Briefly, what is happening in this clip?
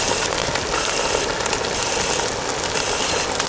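Food frying in a pan on a homemade solar cooker: a steady sizzle.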